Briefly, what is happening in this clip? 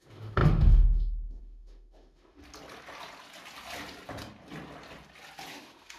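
A PVC window sash being pushed shut.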